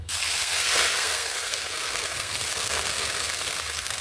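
Hot wok over a wood fire sizzling as food hits the hot oil, starting suddenly about a quarter of a second in, loudest about a second in, then easing a little and sizzling on steadily.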